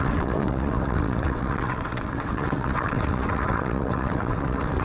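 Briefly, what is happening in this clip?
Mountain bike rolling fast over a dirt forest trail: a steady rush of tyre noise and wind on the microphone, with scattered clicks and rattles from the bike.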